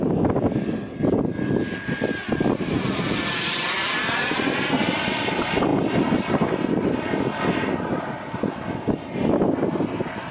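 Turbine-powered RC jet (Falcon 120 with a KingTech K-80 turbine) flying past: a loud rushing whine that swells about three and a half seconds in and sweeps in pitch as it passes, then eases off. Wind buffets the microphone throughout.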